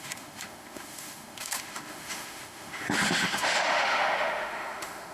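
A single shotgun shot about three seconds in, with a long echoing tail that fades over nearly two seconds. A few light clicks come before it.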